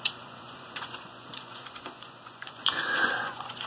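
A few faint clicks from a plastic LEGO-brick tank model handled and turned over in the hands, with a short rustle a little before the end.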